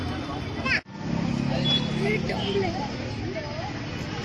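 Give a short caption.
Indistinct background voices over a steady low engine-like hum.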